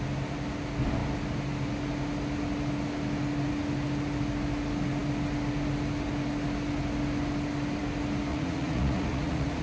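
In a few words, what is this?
CNC machine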